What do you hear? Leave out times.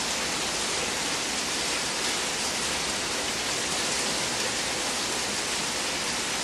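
Steady rain falling during a thunderstorm.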